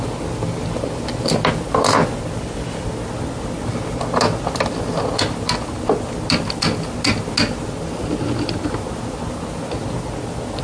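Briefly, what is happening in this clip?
Small plastic USB novelty dog toy and its plug being handled and set on a wooden desk: scattered light clicks and taps.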